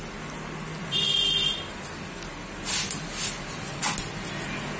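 Light clicks of a metal utensil against dishes, with a short high-pitched tone of a few stacked pitches about a second in, over a low steady hum.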